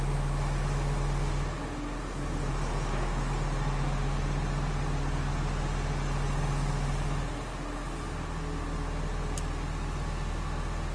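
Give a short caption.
Crane running with a steady low mechanical drone as it lowers a tamping machine bogie frame onto its wheelsets.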